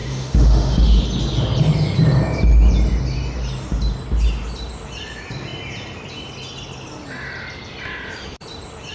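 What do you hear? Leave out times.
A chorus of wild birds chirping and calling, many short quick calls overlapping.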